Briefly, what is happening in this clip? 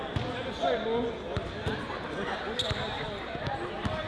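A basketball bouncing on a wooden gym floor as a player dribbles.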